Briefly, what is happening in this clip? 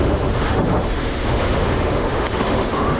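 Wind buffeting the microphone of a mountain bike moving at speed, with the knobby tyres rolling over a dirt singletrack and the bike rattling over bumps.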